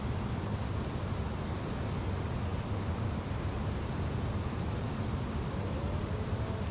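Mountain stream water rushing, a steady even noise with no breaks.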